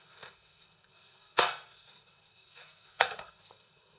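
The bottom cover of a white polycarbonate MacBook clacking as it is worked loose and lifted off: a faint click, then two sharp clacks about a second and a half apart.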